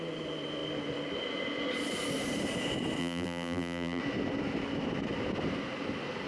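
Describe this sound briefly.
Three-car ÖBB class 4023 Talent electric multiple unit arriving at a station and passing close by, with a steady high whine over the running noise of its wheels on the rails.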